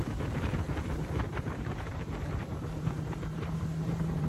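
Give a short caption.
Steady engine drone under heavy wind buffeting the microphone, as when riding in a moving motor vehicle or boat.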